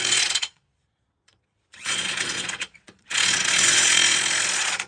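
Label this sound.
impact wrench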